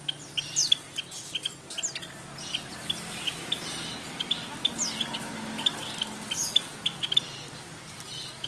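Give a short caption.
A flock of caged Java sparrows calling, a busy string of short, sharp chirps in quick irregular succession with an occasional higher falling note, over a low steady hum.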